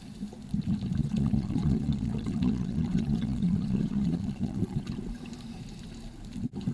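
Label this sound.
water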